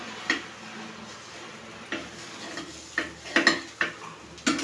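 Metal spatula clicking and scraping against a small frying pan while pressing a bread omelette, as a handful of short, irregular knocks, several close together in the second half.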